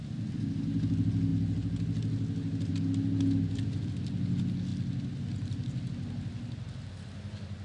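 A train passing: a low, pitched engine rumble comes in suddenly at the start, is loudest for the first few seconds, then slowly fades, over a background of wind and rustling leaves.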